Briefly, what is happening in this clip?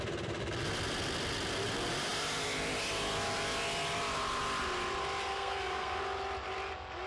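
Drag-racing cars at full throttle: engines rev up and hold a high pitch in several loud runs that begin and end abruptly, over a steady low rumble.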